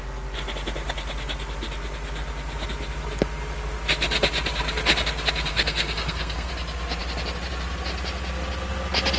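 Coloured pencil scratching on paper in quick back-and-forth shading strokes, in spells about a second in, from about four to six seconds and again near the end. A steady low hum runs underneath.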